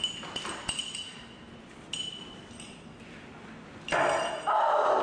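Clinking of a handheld cup, each clink leaving a short ringing tone: several in the first second and one more about two seconds in. Near the end comes a louder, noisy stretch, closed by a sharp knock.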